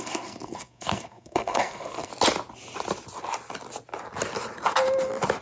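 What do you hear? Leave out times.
A small pink cardboard gift box being torn and pried open by hand: irregular rustling, crinkling and sharp clicks of cardboard and packaging.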